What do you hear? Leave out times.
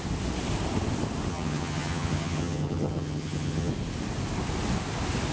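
Small surf breaking and washing up a sandy beach.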